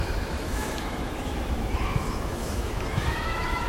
Soundscapes > Nature
20250312 Collserola Goldfinch
Collserola, Goldfinch, Nature